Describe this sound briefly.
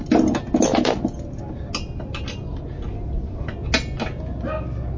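Socket ratchet wrench clicking in a steady run of short strokes as a wheel nut is tightened.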